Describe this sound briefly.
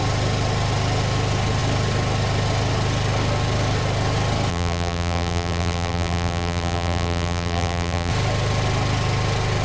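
Engine of a drain jetting machine running steadily at a constant speed, with a strong low hum that does not change.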